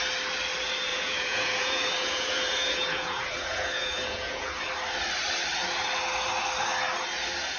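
Revlon One-Step hot-air brush running steadily: a rush of blown air over a steady motor whine.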